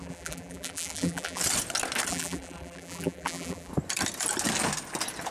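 Icicles snapping and breaking off a roof edge as they are grabbed and knocked down, a rapid clatter of sharp cracks in two bursts, the first about half a second in, the second about three and a half seconds in.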